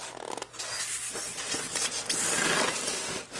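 Packing material being pulled out of a cardboard box: cardboard and styrofoam scraping and rubbing against each other, with many small knocks. The scraping is loudest about two and a half seconds in.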